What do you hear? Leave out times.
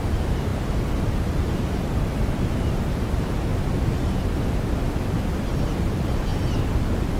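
A steady, even hiss of noise, like rushing water.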